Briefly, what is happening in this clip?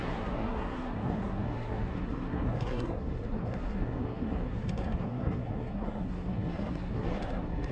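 Riding noise of a bicycle on rough, cracked pavement, heard on the bike's camera: a steady rumble with wind buffeting the microphone and frequent small jolts and rattles.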